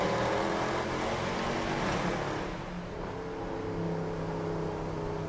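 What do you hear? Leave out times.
Mercedes-Benz C63 AMG's M156 6.2-litre naturally aspirated V8, with its secondary cats and resonators deleted, heard at the exhaust tip as the revs climb and fall several times with brief breaks at the gear changes.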